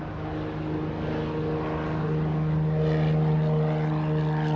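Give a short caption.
1992 Bellanca Viking's 300 hp Continental IO-520 flat-six engine and propeller at full takeoff power on a short-field takeoff.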